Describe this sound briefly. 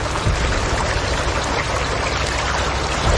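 A dense mass of catfish thrashing and splashing at the surface of a crowded pond, making a steady churn of splashing water as they mob for feed.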